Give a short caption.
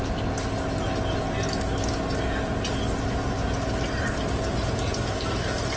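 Breaded tilapia fillets sizzling and crackling in hot oil in a skillet, a steady hiss with a few louder ticks.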